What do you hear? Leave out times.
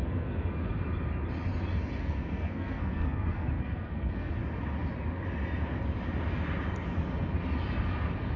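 Freight trains rolling past: a steady low rumble of railcars on the rails.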